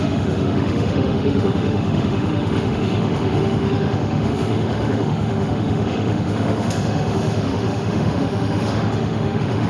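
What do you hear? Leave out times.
A 2001 JAC EEL 450/11 automatic bread slicer running empty.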